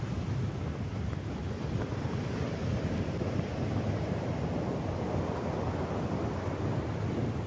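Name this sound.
wind noise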